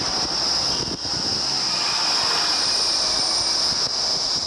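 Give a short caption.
Road vehicle running steadily on a mountain road, heard from on board.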